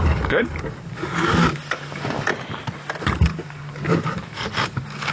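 Scattered clicks, knocks and small rustles of handling inside an open safari vehicle, over a low steady hum.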